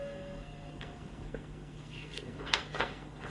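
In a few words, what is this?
paper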